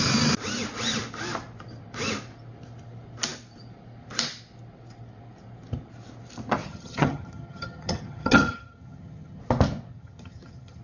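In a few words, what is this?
cordless drill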